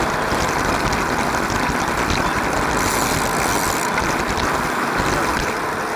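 Wind rushing over the microphone of a camera on a moving road bicycle, with tyre and road rumble and a few scattered small clicks and rattles.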